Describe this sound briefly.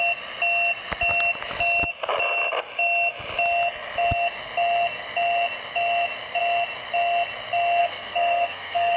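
Unidentified beeping signal on CB channel 39 (27.395 MHz) coming through a CB radio's speaker over band hiss.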